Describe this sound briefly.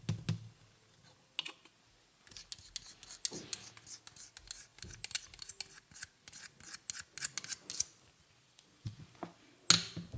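Small green stone jar being handled and its white powder worked out onto a tray.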